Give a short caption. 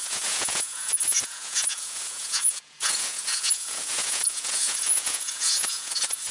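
Aerosol brake cleaner hissing out through its straw in long bursts.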